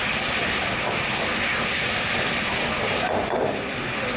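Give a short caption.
Gas wok burner running under a wok of sizzling chilli sauce, with a metal ladle scraping and clinking against the wok.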